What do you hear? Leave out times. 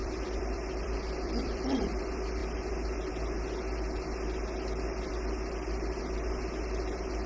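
Steady room tone with no speech: a constant low hum and hiss.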